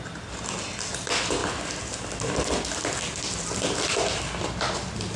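Cardboard box being torn open by hand, its flaps and tape pulled and ripped: irregular crackling and tearing, with one sharper rip about a second in.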